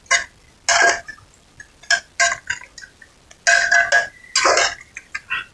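Metal spoon stirring in an aluminium cooking pot: irregular short scrapes and clinks against the pot's side, some with a faint metallic ring, the loudest about a second in and several close together around four seconds in.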